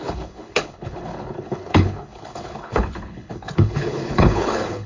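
Fabric dust cover rustling as it is pulled off an AccuQuilt GO! Big electric fabric cutter, with about five knocks and thumps as the machine is tipped and set back down on the table; the loudest come about two seconds in and near the end.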